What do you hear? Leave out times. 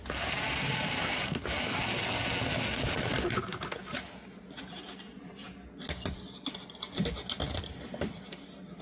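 Irregular ratcheting clicks from a cordless drill's chuck and gearing being turned slowly by hand to wind copper wire onto a loudspeaker voice-coil former, with a faint high squeak on and off.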